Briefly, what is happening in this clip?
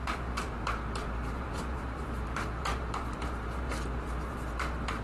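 A deck of tarot cards being shuffled by hand, the cards giving soft, irregular clicks and flicks as they slide into each other, over a steady low hum.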